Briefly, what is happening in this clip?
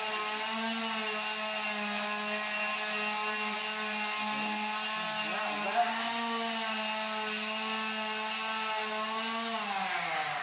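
A high-speed motor running at a steady pitch.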